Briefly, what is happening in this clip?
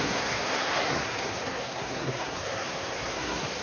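Heavy rain pouring down in a steady hiss.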